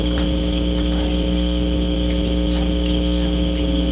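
Steady electrical mains hum with a thin high whine above it, unbroken throughout, and three brief high hisses in the second half.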